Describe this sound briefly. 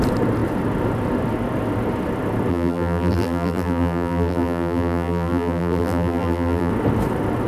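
Steady engine and tyre noise of a car driving, heard from inside the cabin.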